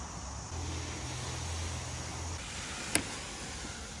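A low steady hum, loudest in the first half, then a single sharp click about three seconds in.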